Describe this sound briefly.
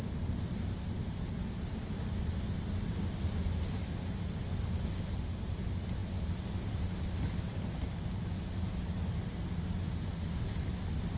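Bus engine and road noise heard from inside the cabin while driving through a road tunnel.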